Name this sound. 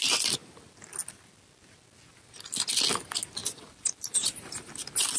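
book pages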